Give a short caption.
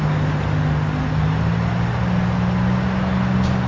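Road traffic noise: a steady wash of passing vehicles.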